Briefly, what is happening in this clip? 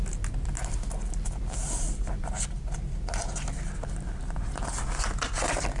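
Paper bills rustling and crinkling as they are handled, counted and slid into clear plastic binder envelopes.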